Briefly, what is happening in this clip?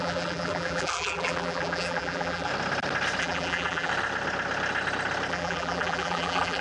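Mahindra compact tractor's diesel engine running steadily, with a few scattered knocks and clunks.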